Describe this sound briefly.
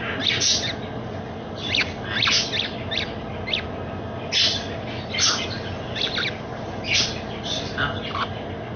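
Young budgerigar (baby budgie) making short, irregularly spaced chirps and soft chattering calls while snuggled up.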